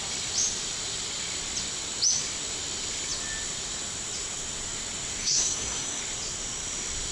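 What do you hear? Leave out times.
Forest ambience: a steady, high insect drone.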